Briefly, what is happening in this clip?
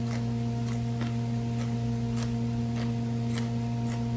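Steady electrical mains hum.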